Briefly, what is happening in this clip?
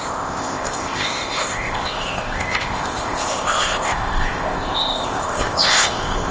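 Outdoor ambience: small birds chirping over and over.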